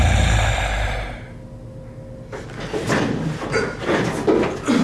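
A loud, low noise fades away over the first second and a half. Then comes a run of knocks and thumps, the loudest about four and a half seconds in, as a person scrambles out of an office chair at a desk.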